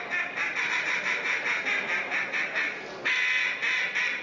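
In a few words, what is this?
duck call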